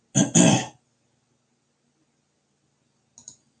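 A man clearing his throat: one loud, rasping, two-part burst lasting about half a second near the start. Two faint short clicks follow near the end.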